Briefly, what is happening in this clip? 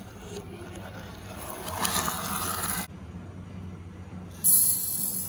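Black rice being washed by hand in a bowl of water: several bouts of splashing and swishing water as the grains are rubbed and stirred.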